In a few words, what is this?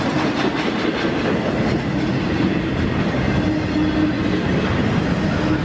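freight train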